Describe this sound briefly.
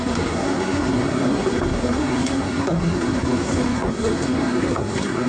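Scraping and scattered light knocks as fresh bánh canh noodles are pushed off a plate into a pot of soup, over a steady hum.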